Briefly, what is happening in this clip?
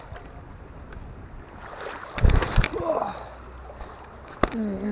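Handling and clambering noise on riverside rocks.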